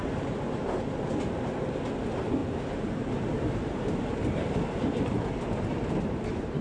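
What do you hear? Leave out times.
Shonan Monorail suspended-monorail car running at speed, heard from inside the car. A steady rumble from its rubber-tyred running gear holds at an even level.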